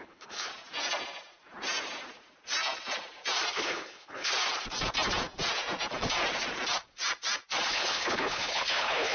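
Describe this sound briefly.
Heavily distorted, effects-processed audio, a harsh crackling noise that keeps cutting in and out.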